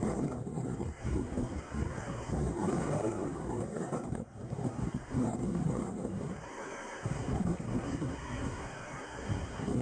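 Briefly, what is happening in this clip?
Strong gusty wind blowing across the microphone: a rough rushing noise that swells and dips with the gusts.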